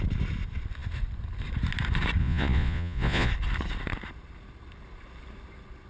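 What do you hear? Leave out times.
Sea water sloshing and splashing around a GoPro held at the surface, with irregular sharp slaps over a low rumble.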